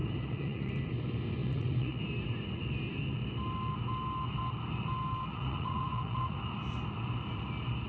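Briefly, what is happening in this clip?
Shortwave receiver audio from an SDRplay RSP2: steady radio static with a Morse code (CW) signal, a single-pitched tone keyed on and off in short and long beeps, coming in three runs. A fainter wavering tone sits higher up in the noise.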